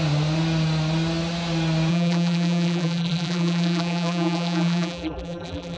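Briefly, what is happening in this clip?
Stihl 362 C two-stroke chainsaw at full throttle cutting into the trunk of a dead red oak, its pitch steady under load.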